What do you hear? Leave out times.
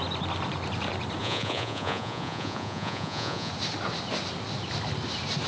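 Irregular footsteps of a horse and a person on a gravel paddock.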